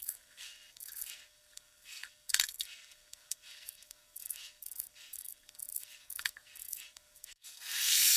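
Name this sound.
belt grinder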